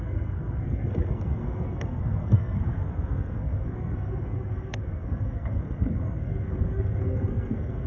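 Wind buffeting the handlebar-mounted phone's microphone and tyre rumble from an e-bike rolling along asphalt, with a few faint clicks. A faint steady hum comes in about two-thirds of the way through.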